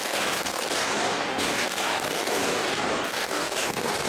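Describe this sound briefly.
Aerial fireworks show: a dense, continuous barrage of shell bursts and crackling.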